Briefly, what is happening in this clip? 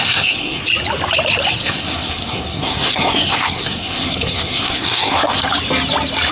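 Water trickling and splashing as a wet mesh fish trap is lifted and handled over shallow water: irregular small splashes and dribbles.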